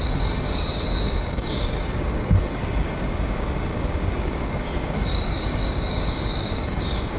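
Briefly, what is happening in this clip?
Bells ringing.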